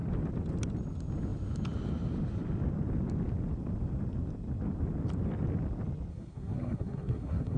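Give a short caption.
Wind buffeting the microphone: a loud, uneven low rumble that swells and dips.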